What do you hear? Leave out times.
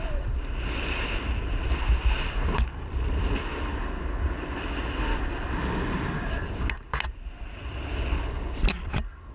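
Wind rushing over the camera microphone of a paraglider in gliding flight, a steady rush with low rumble.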